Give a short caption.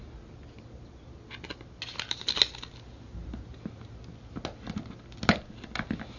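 Glossy plastic pouch crinkling and rustling in the hands while its rope strap is threaded through, with scattered small clicks.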